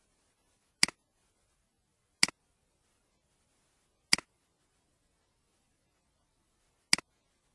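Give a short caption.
Computer mouse clicks.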